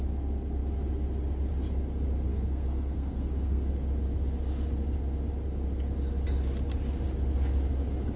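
Steady low rumble and hum of kitchen background noise, with gas burners lit under the pots. A few faint clicks come near the end.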